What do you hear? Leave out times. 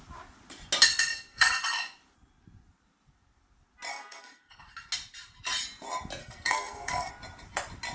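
Metal cooking pots, bowls and a lid clanking and clinking as a small child handles and knocks them together, several strikes leaving a short metallic ring.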